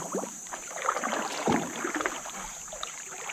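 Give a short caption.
Canoe paddle strokes in calm river water.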